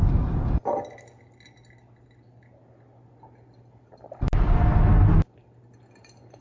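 Two loud slurps of a drink sucked through a straw, each about a second long: one at the start, the other about four and a half seconds in, the second through a straw in a glass bottle.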